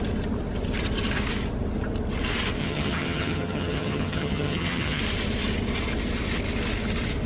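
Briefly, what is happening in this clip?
Steady low drone of a parked car with its engine running, heard inside the cabin, with soft rustling of wrapper paper and chewing over it.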